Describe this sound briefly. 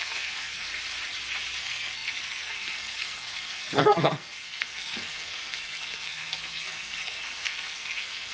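Hot oil frying food with a steady sizzle.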